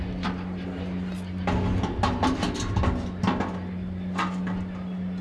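Scattered clinks and knocks of a metal bucket being handled and set under an outdoor water tap, busiest a little past the middle, over a steady low hum.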